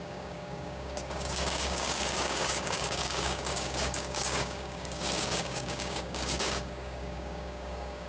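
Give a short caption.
Plastic zip-top bags crinkling and rustling as they are handled, in irregular bursts.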